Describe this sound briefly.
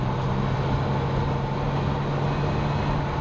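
Jeep engine running under way as it drives up a mountain road, with steady tyre and road noise.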